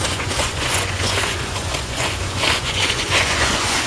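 Gloved hands scraping and scooping loose, mica-rich soil, a quick run of soft, scratchy crunches that gets busier in the second half.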